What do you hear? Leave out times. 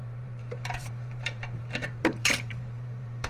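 Scattered sharp clicks and knocks of hands working a plastic fitting under a toilet tank.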